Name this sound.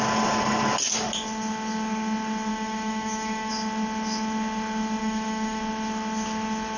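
milling machine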